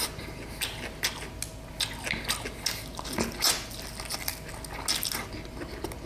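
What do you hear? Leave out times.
Close-up eating sounds: wooden chopsticks clicking and scraping against a ceramic bowl again and again, with chewing.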